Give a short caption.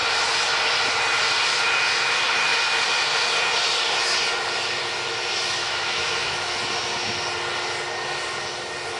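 Jet airliner's turbofan engines whining steadily at low power.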